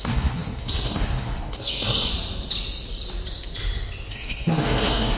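Pickup basketball game on a wooden gym floor: sneakers squeaking in short high chirps and a ball bouncing, echoing in the hall. Near the end comes a louder rush of noise lasting about a second.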